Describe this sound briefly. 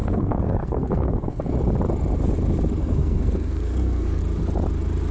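Motorcycle riding along a road: wind buffeting the microphone over the engine and tyre noise.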